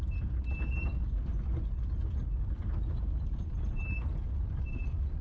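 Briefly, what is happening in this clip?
A vehicle driving, a steady low rumble, with short high chirps now and then.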